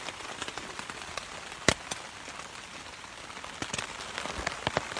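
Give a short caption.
Rain falling on a tent, heard from inside: a steady hiss with many scattered sharp ticks of drops striking the fabric.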